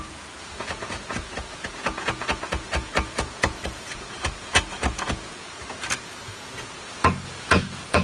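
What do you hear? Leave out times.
Machete chopping a notch into a standing bamboo pole: a long series of sharp knocks, in runs of several strokes.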